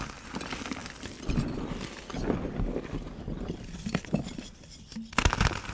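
Pressed gym-chalk donuts being crushed: a dense run of crunching and crumbling with many small cracks, and a louder burst of crunches near the end.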